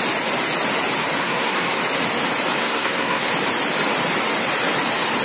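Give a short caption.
Small mountain-stream waterfall cascading over layered rock ledges: a steady rush of water.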